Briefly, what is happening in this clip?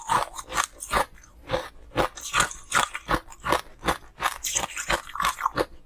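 Close-up crunching and chewing of a mouthful of crumbly green-coloured ice, many rapid crisp crunches one after another.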